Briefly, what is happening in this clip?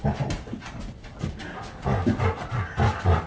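A large dog panting and making noises while play-wrestling.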